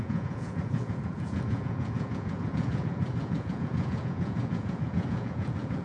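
Dry fallen leaves crunching and rustling under rubber wellington boots as feet shuffle and stamp through them: a dense, continuous run of crackles that stops suddenly near the end.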